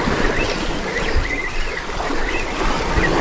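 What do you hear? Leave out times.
Sea washing against rocks with wind buffeting the microphone, in irregular low gusts. A few faint short chirps sound through it.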